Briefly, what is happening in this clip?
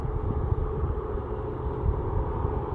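Boeing 737-8 MAX's CFM LEAP-1B jet engines at taxi idle, heard from across the airfield as a steady rumble with a faint hum.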